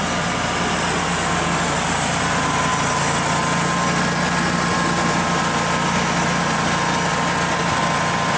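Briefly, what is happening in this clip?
Homemade band sawmill running steadily, its gas engine held at high throttle while the band blade cuts through a walnut log, with a steady whine above the engine.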